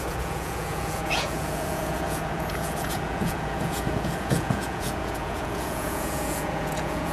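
Damp rag rubbing and wiping along a chair rail molding, cleaning off caulk, with a few light scuffs over a steady low background hum.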